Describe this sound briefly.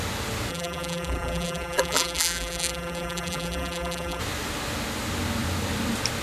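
Sharp metallic clicks from the mechanism of a 1961 Konica L 35mm film camera being handled.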